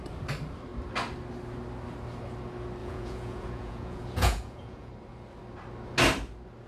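A door knocking twice, about two seconds apart, with a couple of faint clicks near the start and a steady low hum throughout.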